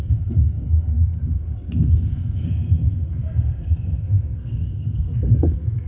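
Sports-hall noise of a netball game: a steady jumble of thuds from players running on the wooden court, with a few short high squeaks of shoes, echoing in the large hall.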